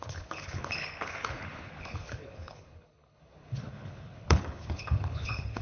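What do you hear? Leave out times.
Table tennis rally play: the ball clicking off bats and the table in quick runs of hits.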